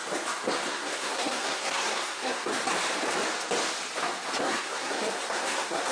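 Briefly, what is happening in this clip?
Hailstorm.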